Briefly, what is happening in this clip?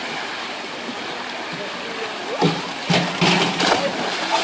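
Outdoor swimming pool ambience of chatter and water.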